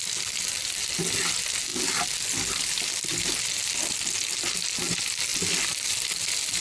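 Sliced potatoes and onions sizzling steadily in oil in a frying pan, while a wooden spatula scrapes and knocks against the pan in a run of short strokes as they are stirred and turned.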